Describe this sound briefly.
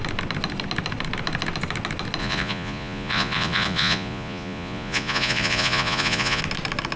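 Akko PC75B Plus mechanical keyboard with Akko CS Jelly Black linear switches and PBT double-shot ASA-profile keycaps being typed on: fast runs of keystrokes broken by short pauses. The case is dampened with silicone foam in the bottom case, a switch pad and PCB foam.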